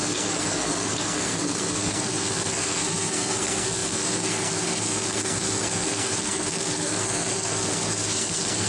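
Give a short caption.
Hilsa pieces in a thick mustard-and-poppy-seed gravy sizzling steadily in a nonstick wok as they are turned over.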